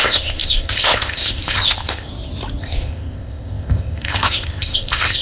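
Hands sloshing and dabbling in a shallow muddy puddle, feeling for snails and clams, with brief splashes. Birds chirp in the background, a string of short, high, falling chirps.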